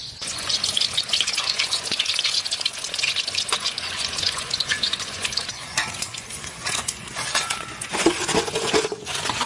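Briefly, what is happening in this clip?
Hot oil sizzling loudly in an iron kadai over a wood fire as breaded snail patties deep-fry.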